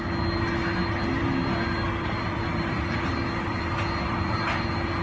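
Airbus A330-300's engines at taxi idle, a steady low rumble with a constant hum, heard through the terminal window.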